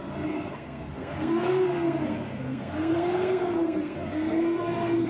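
Mitsubishi Pajero engine revved repeatedly in Park, heard from inside the cabin, its note rising and falling three times. The engine is being revved to bring it up to working temperature faster.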